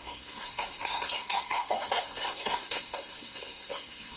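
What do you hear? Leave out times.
Metal spoon scraping and clinking in a can of condensed cream of mushroom soup as it is spooned into a cast iron skillet of ground beef, over a steady sizzle from the pan.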